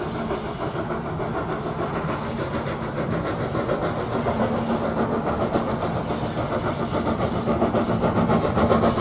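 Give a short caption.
Steam locomotive Lambton Colliery No. 29, an 0-6-2 tank engine, approaching with a passenger train under steam.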